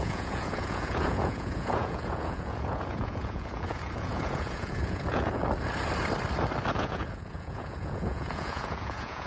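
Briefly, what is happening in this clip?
Wind buffeting the microphone of a moving skier, a loud rumble that swells and eases, with the hiss and scrape of skis on packed snow.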